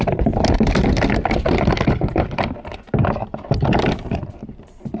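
A hooked piranha thrashing against a plastic kayak: a dense run of irregular thuds and knocks for about four seconds, dying away near the end.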